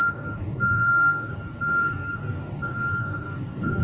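A truck's reversing-type warning beeper sounds in a steady repeated beep, about twice a second, over the low rumble of a diesel engine, as the low-loader's hydraulic ramps are raised. A heavy clunk comes at the very end.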